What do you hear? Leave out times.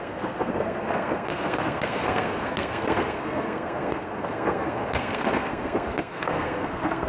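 Aerial fireworks shells bursting one after another.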